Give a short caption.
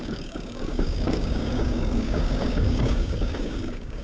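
Yeti SB140 mountain bike riding down a dirt trail: tyres rolling over dirt and rock, with scattered clicks and rattles from the bike and wind rumbling on the microphone.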